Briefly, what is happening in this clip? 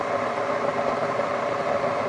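A steady mechanical whir and rumble that does not change.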